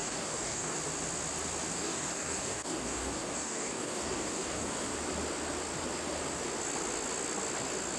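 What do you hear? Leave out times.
Shallow rocky river running over stones and riffles: a steady rush of flowing water.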